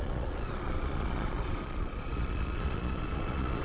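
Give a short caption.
Motorcycle engine running under way, with wind rumbling on a helmet-mounted camera.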